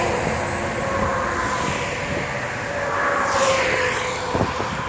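Steady highway traffic noise: a continuous hum of tyres and engines from vehicles passing on the nearby road bridge.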